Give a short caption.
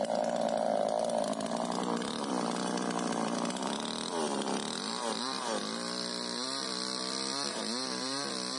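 Two-stroke Stihl chainsaw cutting into the base of a rubber tree.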